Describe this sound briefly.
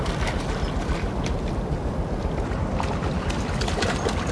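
Shallow river water splashing irregularly as a Groenendael (Belgian Shepherd) wades through it, over a steady low rumble.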